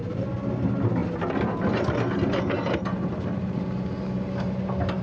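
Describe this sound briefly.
Hydraulic excavator's diesel engine running steadily while its steel bucket scrapes and clatters through rocky soil in several bouts.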